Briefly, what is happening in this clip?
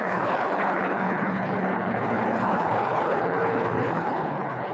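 Road traffic passing close by: several vehicles drive past one after another, their tyre and engine noise swelling and fading.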